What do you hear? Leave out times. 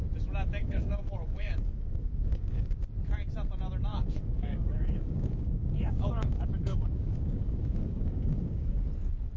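Strong wind of about 20–25 mph buffeting the microphone, a loud, steady low noise. Faint shouted voices break through it now and then.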